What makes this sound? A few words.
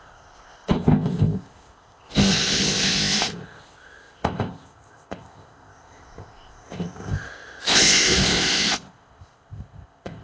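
drill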